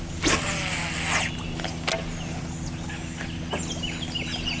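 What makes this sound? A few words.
bird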